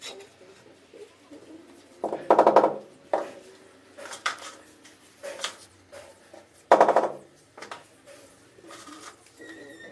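Clattering knocks and clicks of porcelain plank floor tiles being set and tapped down into tile adhesive, with two louder bursts of rapid knocks a few seconds apart and lighter clicks between.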